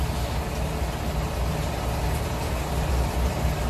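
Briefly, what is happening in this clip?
Steady low engine hum running without change.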